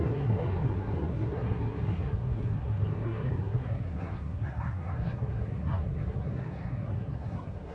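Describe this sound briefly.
An aircraft flying over.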